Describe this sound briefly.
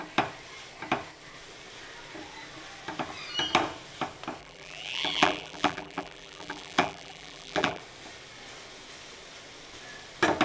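A spatula scrapes and taps around a nonstick frying pan as a grated paneer and onion mixture is stirred, over a faint steady sizzle. The strokes come irregularly.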